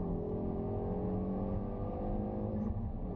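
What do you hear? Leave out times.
Car engine accelerating flat out from a standstill through the gears, heard inside the cabin.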